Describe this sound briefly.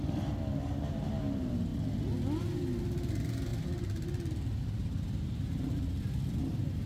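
A dense stream of motorcycles riding past, many engines running at once and revving up and down.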